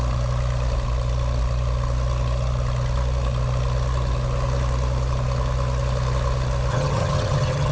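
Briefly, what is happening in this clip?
Cessna 182's piston engine and propeller running steadily at low taxi power as the plane rolls along a grass strip.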